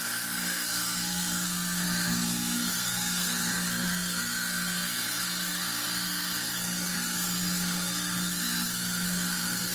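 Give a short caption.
Wet tile saw running steadily while a small stone is held against its water-fed blade and ground into shape.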